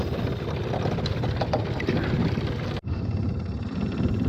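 Small Mercury outboard motor running with a steady low rumble, with a few faint handling clicks in the first half and an abrupt cut about three seconds in.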